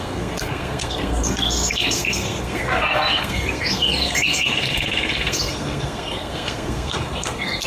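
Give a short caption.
Small birds chirping and singing, many short high calls in quick runs over a faint steady background, with a few faint clicks.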